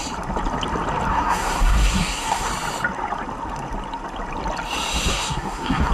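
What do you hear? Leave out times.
Scuba regulator breathing heard underwater.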